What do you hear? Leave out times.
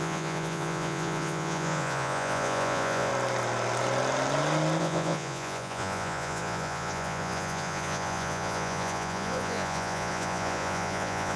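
Blue Ford farm tractor's diesel engine working hard under full load on a hill pull.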